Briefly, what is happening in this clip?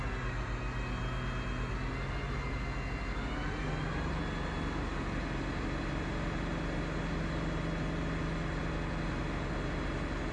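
Heavy diesel engines of a sand-bedder truck and a wheel loader running steadily.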